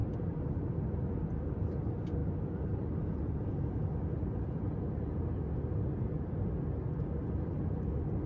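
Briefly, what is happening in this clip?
Steady cabin noise of an Airbus A319 airliner in flight: an even rumble of engine and airflow that holds unchanged throughout.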